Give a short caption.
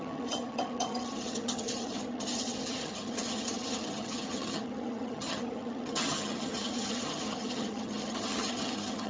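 Stick (arc) welding on steel plate: over a steady hum, scattered scratches and clicks.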